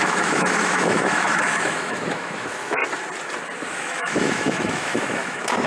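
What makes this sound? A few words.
tractor engine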